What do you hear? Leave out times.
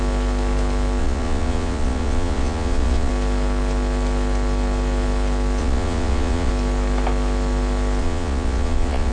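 Steady electrical mains hum with many harmonics, over a light hiss, from the recording chain.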